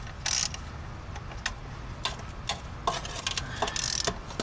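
Irregular sharp metal clicks and taps of hand tools and bolts being handled on a truck engine's top end. There is a short scrape about half a second in and a quicker run of clicks near the end.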